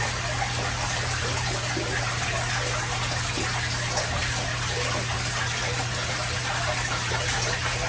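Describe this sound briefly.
Aquarium filter running: steady trickling water with a low hum underneath.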